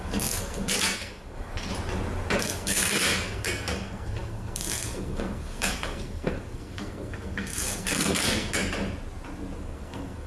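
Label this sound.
ratchet wrench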